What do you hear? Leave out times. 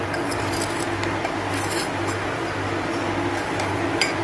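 A spatula scraping powdered sugar out of a steel bowl into another steel bowl, with a few faint clinks against the metal over a steady low hum.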